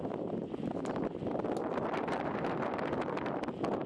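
Wind rushing over the microphone of a camera riding on a moving bicycle, a steady rough noise scattered with small irregular ticks and rattles from the ride over the road.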